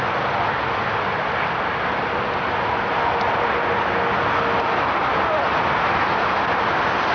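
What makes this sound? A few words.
outdoor ambience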